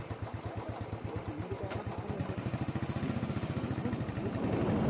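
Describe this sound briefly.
Motorcycle engine idling with a rapid, even beat.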